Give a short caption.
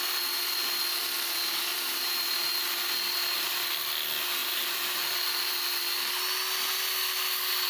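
Power drill fitted with a sanding disc running steadily, with a motor hum and a high whine, as the spinning disc sands the surfaces of a wooden furniture frame.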